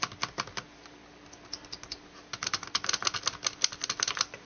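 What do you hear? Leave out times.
Makeup sponge dabbing acrylic paint through a cardstock stencil onto a paper journal page.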